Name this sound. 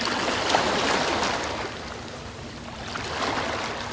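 water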